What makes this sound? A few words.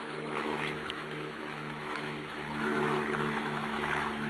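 motor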